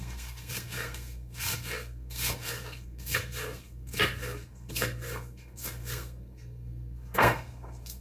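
Knife chopping a head of iceberg lettuce on a plastic cutting board: a run of about ten sharp cuts, roughly one a second, the loudest near the end.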